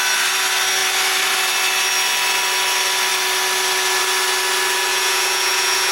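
Cordless drill running at a steady speed with a small bit, boring a hole through a floor plank: one unbroken whine with a steady pitch. The hole is drilled so glue can be injected under the plank to stop it popping.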